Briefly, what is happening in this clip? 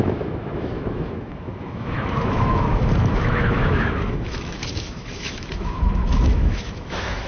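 Thunderstorm.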